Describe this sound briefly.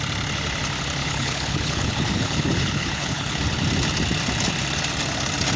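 Tractor engine running under load as it drives a rotavator through soil, with uneven knocking and rattling from the tilling.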